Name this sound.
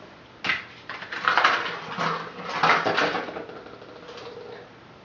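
hair clips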